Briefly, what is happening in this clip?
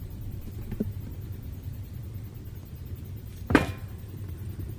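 Wooden beehive frames knocking as they are handled and dropped into a steel burn drum.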